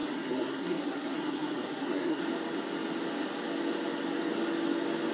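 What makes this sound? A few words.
outboard motor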